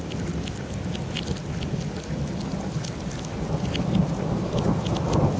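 Steady rain with close drops ticking sharply, under a low thunder rumble that swells about four to five seconds in.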